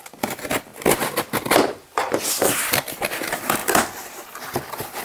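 A cardboard shipping box being opened by hand: cardboard flaps and packing tape scraping and crackling, with irregular sharp knocks, the loudest about one and a half and about three and a half seconds in.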